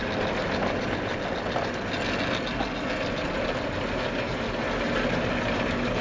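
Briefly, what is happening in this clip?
Rotary board cutting machines running: a steady mechanical clatter and hum, with a few sharp clicks along the way.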